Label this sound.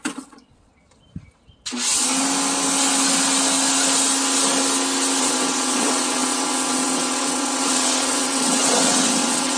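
pressure washer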